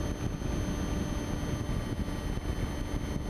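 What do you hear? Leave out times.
Model airplane's motor and propeller running steadily in flight, a constant droning whine with a dense rush of air over the microphone on board. The pitch and level hold nearly even throughout.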